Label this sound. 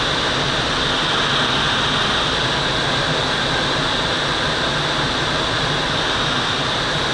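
glider airflow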